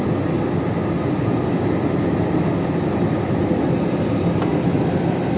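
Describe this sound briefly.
Steady roar of a jet airliner's engines and rushing air, heard from inside the cabin at a window seat beside the engine.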